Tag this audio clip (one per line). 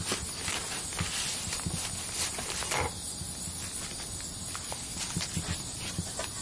close
clunk
crickets
door
female
footsteps
mail
mailbox
male
man
metal
newspaper
open
paper
porch
shoes
small-town
snail-mail
talk
tennis-shoes
traffic
tv
weather-stripping
woman
wooden-door